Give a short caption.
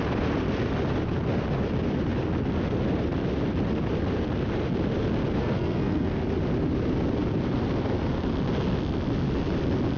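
Motorcycle riding at road speed: a steady rush of wind buffeting the bike-mounted microphone over the engine and tyre noise.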